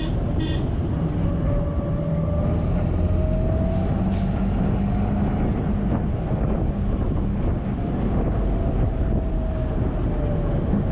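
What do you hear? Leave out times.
Mahindra jeep's engine running while driving in the open-top vehicle, its pitch rising and falling slowly with speed, under a steady wash of wind and road noise.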